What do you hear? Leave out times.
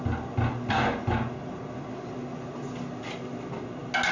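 Short hard knocks and taps of a long spirit level being set and shifted against the edge of a glass shower panel to check it for plumb.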